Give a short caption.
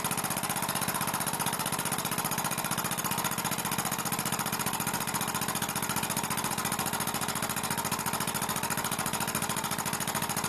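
Homemade compressed-air engine, a weed whacker's two-stroke engine converted to run on air, running fast with a rapid, steady chatter of exhaust puffs.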